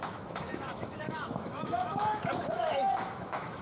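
Cricket players on the field shouting short calls to one another, loudest between about one and three seconds in, over scattered sharp clicks.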